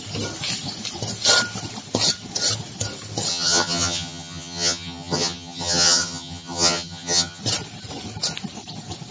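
Stainless steel spoon scraping against a metal wok in a run of irregular strokes, stirring freshly added ground spices into onion and green chilies frying in oil. The strokes stop shortly before the end.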